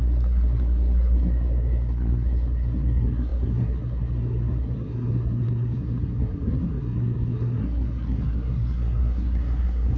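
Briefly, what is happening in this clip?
Tokaido Shinkansen train rumbling low and steady inside the passenger car as it slows into the station on arrival.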